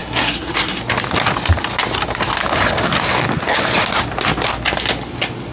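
A sheet of paper rustling and tearing in rough, irregular crackles as a multitool's seatbelt cutter is dragged through it. The cutter rips the paper rather than slicing it cleanly, the sign of a dull cutter with no proper razor blade.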